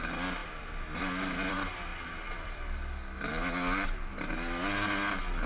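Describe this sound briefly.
Dirt bike engine revving up and down as it is ridden over a rough dirt trail, its pitch climbing and dropping again and again, with clatter and scraping from the bumps.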